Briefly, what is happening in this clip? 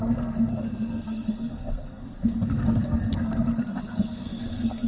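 Underwater sound heard through a camera housing: a scuba diver's regulator breathing.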